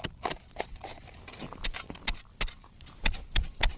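Metal blades of a shovel and an ice chisel chopping into ice and packed snow with quick, irregular strikes that grow harder near the end, breaking open a frozen-over ice-fishing hole.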